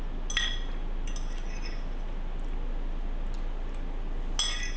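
A metal utensil clinking against a dish while eating: two sharp ringing clinks, about half a second in and near the end, with a few faint taps between. Under them is a steady hiss.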